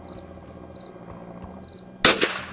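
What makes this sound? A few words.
rifle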